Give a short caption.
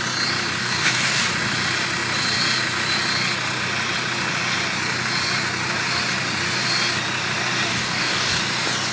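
Jeep Grand Cherokee's engine pulling hard up through deep snow.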